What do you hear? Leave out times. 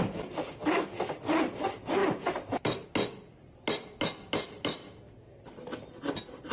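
A few sharp knocks from chisel work on wood.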